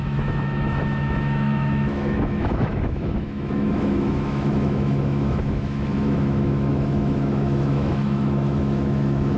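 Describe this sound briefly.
Outboard motor of a small open boat running at full speed: a steady engine drone over rushing water, with wind buffeting the microphone.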